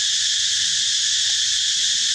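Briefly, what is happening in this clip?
Dense insect chorus, a loud, unbroken high-pitched drone that holds steady without pause.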